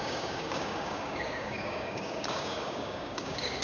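Badminton hall: sharp smacks of rackets hitting shuttlecocks, five or six in a few seconds with the loudest near the end, and short squeaks of court shoes on the floor, over a steady hall hum.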